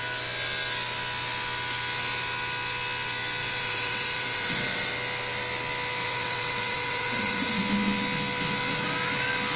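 Electric pet grooming clippers buzzing steadily while trimming a schnauzer's coat.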